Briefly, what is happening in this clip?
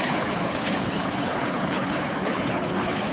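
Pakistan Railways express passenger coaches rolling past with a steady rumble, their wheels clicking over the rail joints.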